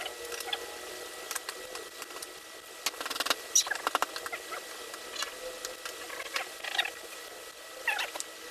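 Irregular clicks, taps and rustling from the plastic and padded parts of a gaming chair being handled and fitted together, busiest about two and a half to three and a half seconds in, with a few short squeaks near the end.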